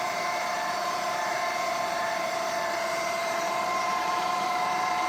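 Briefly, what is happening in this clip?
Microcut Model 837 vertical milling machine's variable-speed head, driven by a 3 hp motor, running with the spindle turning and the power quill feed engaged: a steady mechanical whine with several held tones.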